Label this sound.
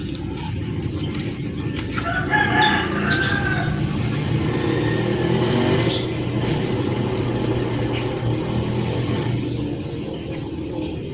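rooster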